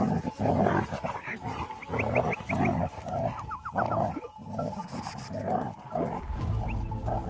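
Grey wolves snarling and growling in a run of irregular, harsh bursts, with a few quick high yelps around the middle.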